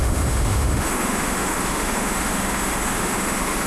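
Helicopter in flight: steady rotor and turbine noise. About a second in the deep rumble falls away and a thinner, hissier rotor sound takes over.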